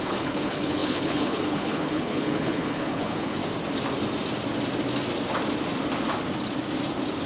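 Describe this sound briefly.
British Rail Class 08 diesel shunter's engine running steadily as the locomotive moves about the shed yard.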